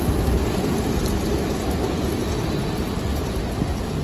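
Steady low rumble of a CSX freight train's cars rolling through a grade crossing, with no horn.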